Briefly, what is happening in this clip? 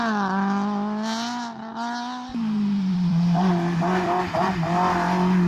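Race car engines revved hard through a slalom chicane, one car after another. The engine note repeatedly climbs and falls as each car accelerates, lifts and shifts gears.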